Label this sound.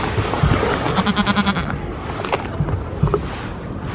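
goat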